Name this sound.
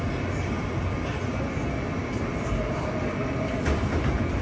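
subway train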